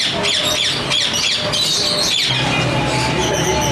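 Many caged pet birds chirping and squawking at once, a dense overlapping chatter of quick, sharp calls. A steady low hum joins in a little past halfway.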